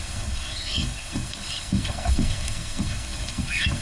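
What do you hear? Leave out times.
Cockatiels chirping throughout in many short repeated notes.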